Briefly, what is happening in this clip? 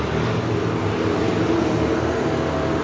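A pack of Thunder Bomber stock cars racing on a dirt oval, their engines running together in a steady drone.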